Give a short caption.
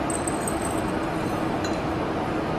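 Light clinks of porcelain teaware as dry tea leaves are tipped and scraped with a tea scoop out of a porcelain tea holder into the teapot.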